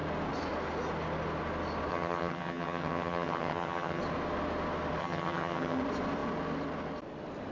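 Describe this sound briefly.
Railway-station concourse ambience: a steady low hum under a continuous wash of noise and background voices.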